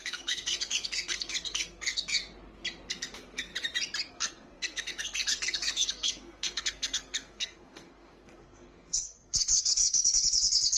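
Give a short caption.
Olive-backed sunbird singing.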